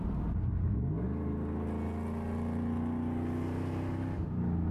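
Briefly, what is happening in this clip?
Pickup truck engine accelerating, heard from inside the cab.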